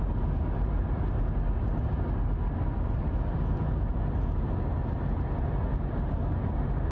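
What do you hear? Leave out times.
Steady car cabin noise while driving: low rumble of tyres on the road with engine hum, heard from inside the car.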